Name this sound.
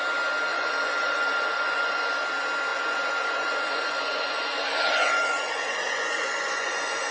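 heat gun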